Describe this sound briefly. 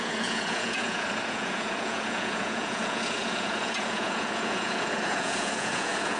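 Steady engine noise of a truck idling, waiting at a railway level crossing.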